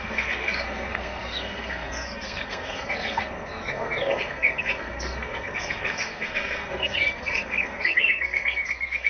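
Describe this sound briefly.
Several cage birds, among them red-billed leiothrix, chirping and calling in short, rapid notes.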